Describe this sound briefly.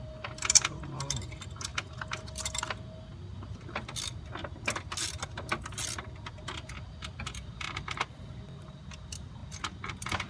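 Metal tools and a socket clinking and clicking irregularly as a thermostat housing bolt is worked into place on a Mustang V6 engine.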